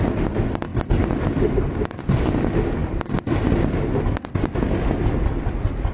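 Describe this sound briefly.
Aerial firework shells bursting in rapid, closely packed succession, a continuous run of loud bangs with hardly a gap between them.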